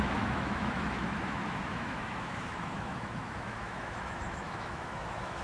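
Steady low outdoor background rumble that eases slightly, with a few faint high chirps about four and a half seconds in.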